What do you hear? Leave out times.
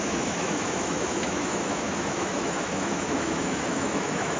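Stream water rushing through a narrow rock gorge at an inflow, a steady unbroken wash of noise. A steady high hiss sits over it throughout.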